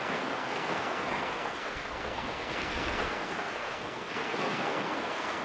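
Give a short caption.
Small waves breaking and washing up a sandy beach on the Chesapeake Bay.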